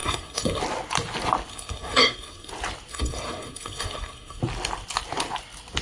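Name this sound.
dough mixing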